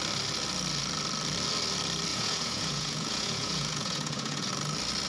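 8500B-model industrial lockstitch sewing machine running steadily, stitching through fabric, with its hook timing freshly reset.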